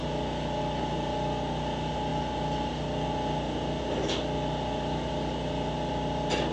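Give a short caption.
Steady machine hum at an even level.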